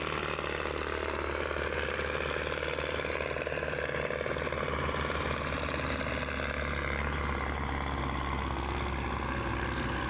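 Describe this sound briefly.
Diesel engines of several Belarus MTZ tractors, chained in tandem, running steadily under load as they haul a heavily loaded sugarcane trolley, growing slowly louder as they come close.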